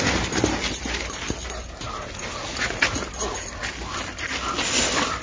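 German shepherd whimpering and yipping, with frequent crackling and knocking handling noise from a handheld phone.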